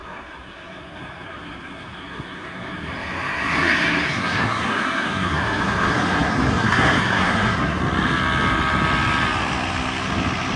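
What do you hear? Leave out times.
Powered paraglider and paratrike engines with their propellers running, in several short cuts.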